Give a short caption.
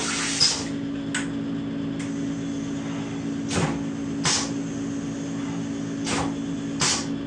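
Steady hum of a Metro-North Comet IV rail car heard in its small restroom.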